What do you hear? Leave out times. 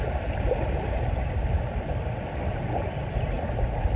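Steady wind buffeting the microphone over small waves lapping on the shore.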